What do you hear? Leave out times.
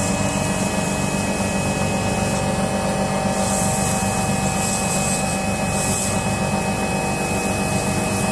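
Small wood lathe running with a steady hum while sandpaper rubs on the spinning wooden pen blank; the hiss of the paper comes and goes with each pass.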